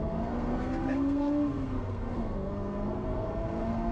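Honda S2000's four-cylinder engine heard from inside the cabin, pulling under load on a winding climb. Its pitch rises, drops about two seconds in, then climbs steadily again.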